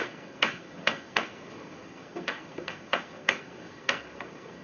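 Chalk writing on a blackboard: a quick, irregular series of sharp taps and short scrapes as each letter is struck onto the board, roughly two to three a second.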